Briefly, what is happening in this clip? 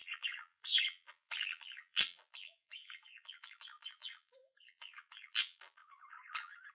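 Budgerigars chattering: a busy run of short chirps and harsh squawks, with several sharp, loud calls standing out.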